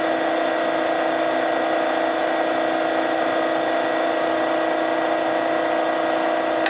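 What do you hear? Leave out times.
A 1970 Warner & Swasey No. 3 ram-type turret lathe running under power: a steady whine holding several fixed pitches.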